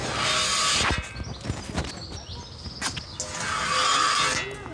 Sound effects > Natural elements and explosions
250609 11h17 Albi Madeleine Bd Strasbourg - Fingernail handrailing
Subject : Recorded for Dare2025-09 Friction-Metal Date YMD : 2025 06 09 (Monday) 11h17 Location : Albi madeleine 81000 Tarn Occitanie France. Outdoors Hardware : Tascam FR-AV2, Soundman OKM1 One side held next to the railing. Weather : Clear sky 24°c ish, little to no wind. Processing : Trimmed in Audacity. Probably a 80hz 36db per octave HPF applied. (Check metadata) And used a single side of the capture to make it mono. Notes : That day, there was a triathlon going on. Also a few more people/noise around that I would like to record such a foley sound, but something is better than nothing?
2025, 81000, Albi, City, cringe, Dare2025-09, Dare2025-Friction, experimental, finger-nail, France, FR-AV2, friction, june, metal, monday, mono, Occitanie, OKM, OKM-1, OKM1, Outdoor, scratching, single-microphone-mono, Soundman, Tarn, Tascam, weird